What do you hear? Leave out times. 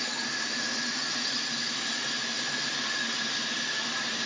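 Band sawmill running steadily, its band blade cutting lengthwise through a large log with a continuous whine and sawdust hiss.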